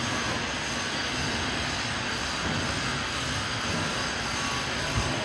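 A reactor agitator drive running under a water load trial: a loud, steady mechanical whir with a few high, fixed whining tones.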